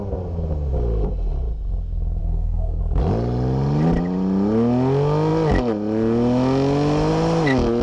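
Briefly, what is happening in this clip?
BMW M4 (F82) 3.0-litre twin-turbo straight-six heard at its tailpipes while driving: the engine revs up hard through quick dual-clutch upshifts, each a sudden drop in pitch.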